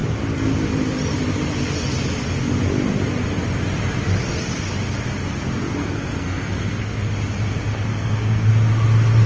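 Steady low rumble of distant traffic, with a low engine drone that grows louder over the last few seconds.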